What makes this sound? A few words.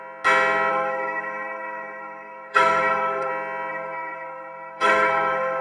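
bell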